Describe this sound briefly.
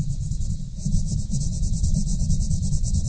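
Coloured pencil shading on paper: a steady run of quick, scratchy back-and-forth strokes, with a few short pauses.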